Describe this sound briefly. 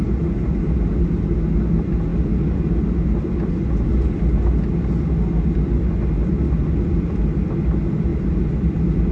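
Steady cabin noise of a Boeing 737-800 heard from a passenger seat: a constant drone of its CFM56-7B turbofan engines and airflow, low and unchanging.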